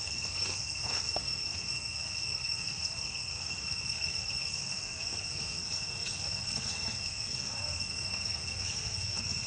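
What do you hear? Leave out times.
A steady, high-pitched insect drone throughout.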